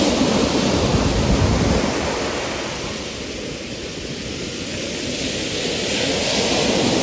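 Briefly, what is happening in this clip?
Ocean surf breaking on a sandy beach.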